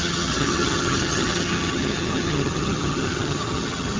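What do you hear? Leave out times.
Caterpillar 312B hydraulic excavator's diesel engine running under load through a dig, swing and dump cycle, its pitch dipping and recovering as the hydraulics work. A few sharp knocks stand out over the engine.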